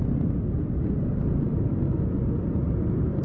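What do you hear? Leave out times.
Yamaha Aerox 155 scooter's single-cylinder engine running steadily under way in city traffic, a loud low drone.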